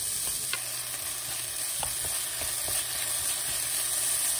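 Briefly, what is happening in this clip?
Diced potato, onion and green onion sizzling as they stir-fry in a non-stick pan, with a spatula scraping and clicking against the pan.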